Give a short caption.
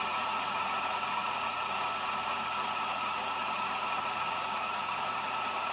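An RF64W weight-dosing espresso grinder with 64 mm flat burrs, grinding coffee beans into a portafilter.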